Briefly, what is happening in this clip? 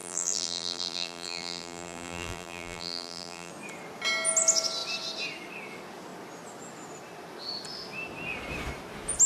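Small birds chirping and whistling.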